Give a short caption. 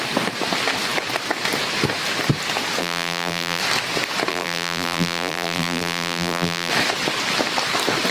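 Heavy rain falling steadily, a dense patter of countless drops.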